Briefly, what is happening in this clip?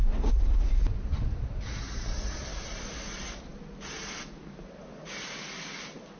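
Aerosol spray paint can spraying onto a wall: many short, quick bursts.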